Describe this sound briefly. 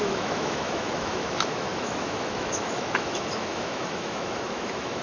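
Forest ambience with birds.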